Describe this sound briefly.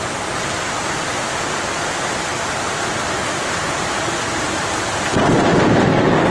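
Heavy downpour of a summer thunderstorm: rain hissing steadily and loudly.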